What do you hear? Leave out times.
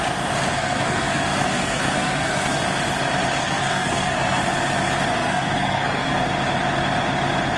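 Fire engine's motor running steadily while it pumps water to the hose lines, with a steady whine over the drone.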